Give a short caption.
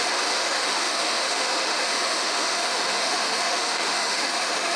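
Vertical bandsaw cutting through steel flat plate: a steady hiss of the blade in the metal.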